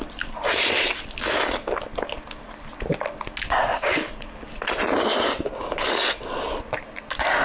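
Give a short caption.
Plastic-gloved hands pulling apart and handling soft, ripe durian flesh, close to the microphone, in a quick, irregular run of short rustling, sticky sounds.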